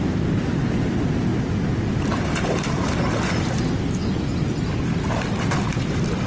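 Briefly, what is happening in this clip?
Wind buffeting the microphone, with a hooked fish thrashing and splashing at the water's surface in the shallows.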